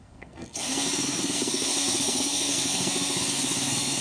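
Cordless drill/driver running steadily under load, backing out the fastener of an aluminum railing's base rail support. It starts about a second in and holds one even whine.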